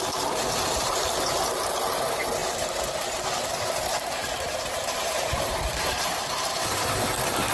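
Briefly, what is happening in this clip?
Bassett-Lowke clockwork 4-4-0 tinplate locomotives running with short tinplate trains: the steady whirr of the wound-up spring motor and the rattle of tinplate wheels on the rails.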